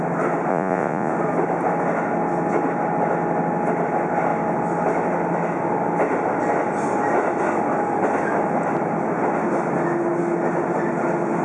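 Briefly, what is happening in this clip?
Diesel railcar running at speed, heard from inside the passenger cabin: a steady rumble of engine and wheels on the rails, with faint held whining tones.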